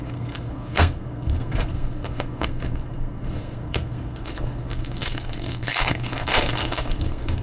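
A trading-card pack wrapper crinkling and being torn open, the loudest rips coming about five and a half seconds in and just after. Before that there is a single sharp tap or click about half a second in, then light handling ticks.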